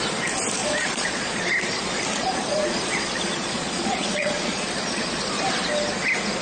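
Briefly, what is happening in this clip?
Small birds chirping in short calls.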